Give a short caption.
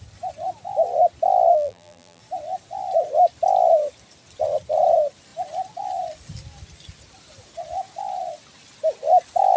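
Spotted dove cooing over and over, loud and repetitive.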